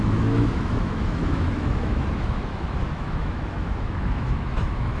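Steady outdoor rumble of road traffic, with no single event standing out.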